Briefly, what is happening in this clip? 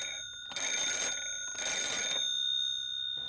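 Old-style telephone bell ringing in three short bursts, its metallic bell tones hanging on briefly after the last ring.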